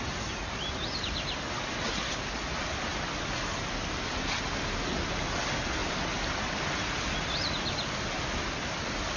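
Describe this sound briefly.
Steady rushing noise of fast-flowing floodwater.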